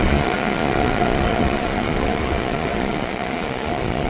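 A train running through the station: a steady rumble with a faint whine, easing off slightly toward the end.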